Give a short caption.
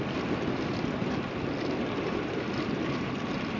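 Steady rushing wind and tyre noise from riding a road bike, with wind buffeting the action-camera microphone.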